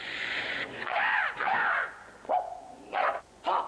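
A man's hoarse, wordless shrieks and yells from a film soundtrack: a long rough cry, then a few short sharp yelps.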